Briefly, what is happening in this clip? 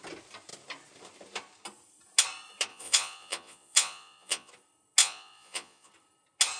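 Knocks, clicks and metallic clinks as a portable cassette gas heater and its gas canister are handled and set down on a wooden counter.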